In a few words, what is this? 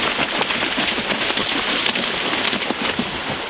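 horse splashing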